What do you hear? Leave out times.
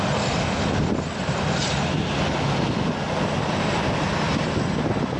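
Jet airliner engines running as the airliners move on the runway and taxiway, a steady rushing noise, mixed with heavy wind buffeting on the microphone.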